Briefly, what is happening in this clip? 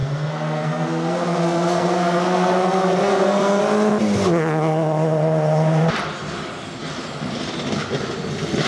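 Rally car engines revving hard, rising and falling with each gear change and lift as several cars pass in turn on a gravel stage. The sound switches abruptly from one car to the next several times.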